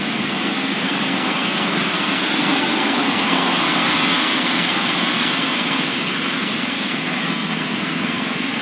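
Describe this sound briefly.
Steady outdoor ambient noise with no distinct sound standing out.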